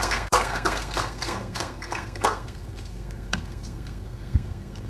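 Scattered applause from a small audience, separate claps that die away about two and a half seconds in, leaving faint room noise with an occasional tap.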